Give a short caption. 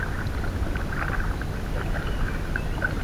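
Kayak paddle strokes: the blade dipping and pulling through calm river water with soft, regular splashes and drips, and occasional small clicks of the paddle against the inflatable kayak.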